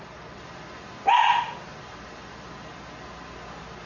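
A dog barking once, a single short bark about a second in.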